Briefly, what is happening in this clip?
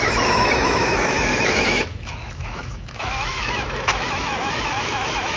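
Traxxas X-Maxx 8S RC monster truck, geared 18/54, with its brushless electric motor and gears whining under heavy load as it strains to tow a full-size pickup.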